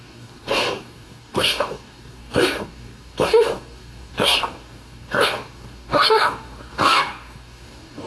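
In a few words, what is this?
dog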